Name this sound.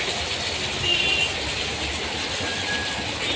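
background noise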